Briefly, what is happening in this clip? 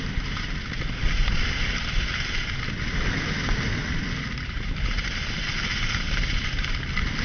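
Skis hissing and scraping over snow on a fast downhill run, swelling and fading with each turn, over a steady low rush of wind on the microphone.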